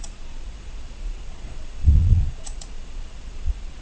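Computer mouse buttons clicking over near-silent room tone: a quick pair of clicks at the start and another pair just before three seconds in. A soft low thump comes a little after two seconds.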